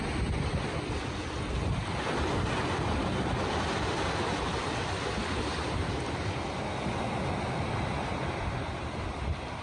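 Small waves washing and breaking over shoreline rocks, swelling about three seconds in and easing off near the end, with wind buffeting the microphone.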